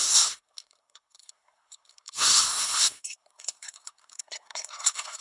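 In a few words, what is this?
sheet metal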